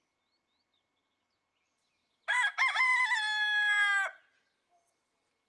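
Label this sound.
rooster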